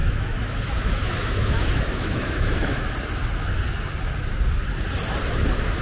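Surf washing onto a beach, with wind buffeting the microphone in an uneven low rumble.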